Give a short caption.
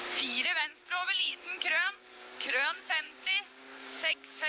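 Rally car engine heard from inside the cabin while driving hard on a snowy stage. The revs climb slowly in long pulls and drop off sharply a few times, over a steady hiss of tyre and road noise.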